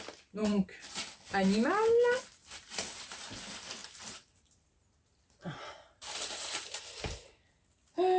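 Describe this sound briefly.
Plastic bags around cross-stitch kits crinkling and rustling in short bursts as they are picked up, handled and dropped into a plastic storage box, between stretches of a woman's voice.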